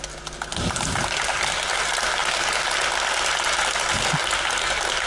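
Audience applauding, a steady patter of many hands clapping that starts about a second in.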